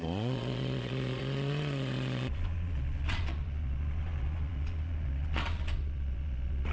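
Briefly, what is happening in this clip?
Band sawmill's gasoline engine running hard, its pitch sagging and recovering several times as the blade takes load during a cut.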